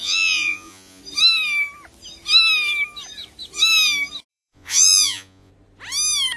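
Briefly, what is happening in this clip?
Kittens meowing.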